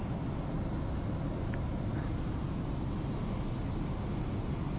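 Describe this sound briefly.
Steady low rumble of cabin noise inside a Boeing 777-300ER airliner: engine and airflow noise, even in level throughout, with a few faint ticks.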